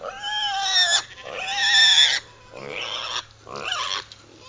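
Pigs squealing: two long, arching squeals in the first couple of seconds, then two shorter calls, the last one rising.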